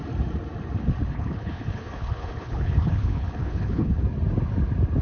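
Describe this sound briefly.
The 4.0 L V6 engine of a 2022 Toyota 4Runner idling steadily, heard with the hood open.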